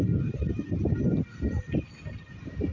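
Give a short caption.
Wind buffeting a phone's microphone on a city street, as uneven low rumbles that keep coming and going, with faint street traffic behind.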